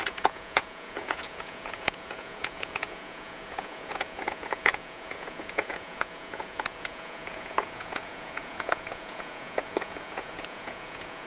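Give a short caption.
Dog chewing on a plastic drink bottle: irregular crackling and clicking of the plastic over a steady hiss.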